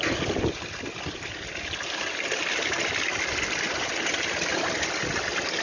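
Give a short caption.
Water from a roof sprinkler line running steadily over plastic and corrugated roof sheets, trickling and splashing, to cool the aviary. A few short bumps break in.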